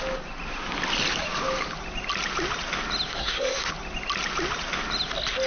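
River water sloshing and trickling, with frequent small splashes. A short low call repeats about once a second behind it.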